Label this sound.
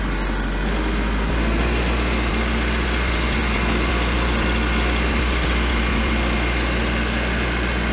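tractor engine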